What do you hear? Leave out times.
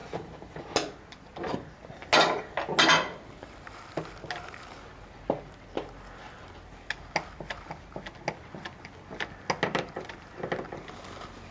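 Metal woodworking clamps, F-clamps and one-handed trigger bar clamps, being handled and tightened on a wooden plank: a string of irregular clicks and knocks.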